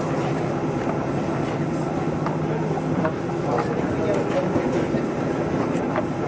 Ernst-Reuter-Platz, Monheim am Rhein, Deutschland - Listen Ernst Reuter Platz - excerpt of world listening day 22
A project in cooperation wth Radio Rakete - the internet radio of Sojus 7.
soundmap nrw - topographic field recordings and social ambiences